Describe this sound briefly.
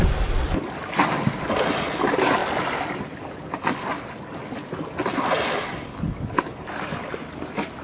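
Water rushing and splashing along the hulls of a catamaran under sail, with wind on the microphone.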